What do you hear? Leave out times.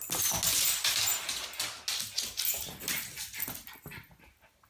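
Excited pet dogs, a German Shorthaired Pointer and a Bichon Frise, whining and moving about as they greet their returning owner.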